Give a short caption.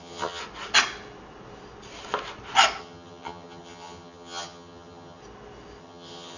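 Chef's knife slicing a homegrown tomato into rounds on a plastic cutting board: about a dozen irregular strokes, each a short scrape through the tomato ending in a tap of the blade on the board.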